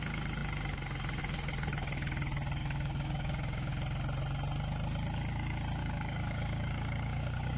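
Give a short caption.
Swaraj 735 FE tractor's three-cylinder diesel engine running steadily under load while the tractor drives through a flooded, muddy paddy field on half cage wheels, heard from the driver's seat.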